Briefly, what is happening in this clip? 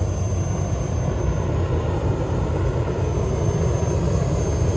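Mini jet truck's small turbine engine running with its afterburner lit.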